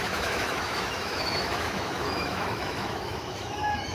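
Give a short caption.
Big Thunder Mountain Railroad mine-train coaster cars rumbling steadily along the track, heard from on board, with faint high wheel squeals now and then.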